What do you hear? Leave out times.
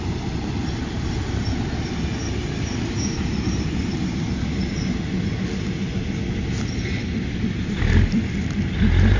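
RHN diesel multiple unit approaching with a rising rumble of wheels on rail.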